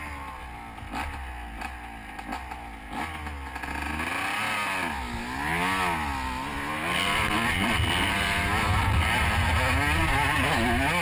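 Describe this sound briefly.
Honda CR125 two-stroke motocross bike riding the track, its engine revving up and down over and over with the pitch repeatedly rising and falling.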